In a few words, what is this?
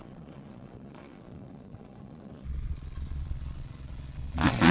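motorcycle engine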